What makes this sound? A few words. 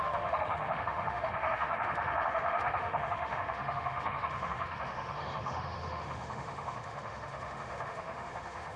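steam train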